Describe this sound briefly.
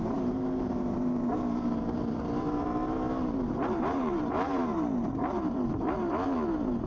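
1100cc sport motorcycle engine running through an SC Project aftermarket exhaust, recorded close to the exhaust while riding.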